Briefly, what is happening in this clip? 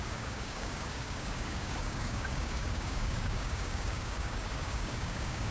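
Steady rain falling.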